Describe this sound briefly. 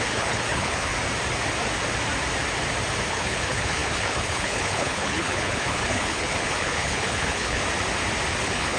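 Water cascading down the walls of the 9/11 Memorial's South Pool: a steady, unbroken rushing hiss.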